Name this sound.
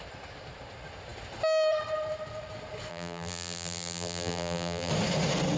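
diesel train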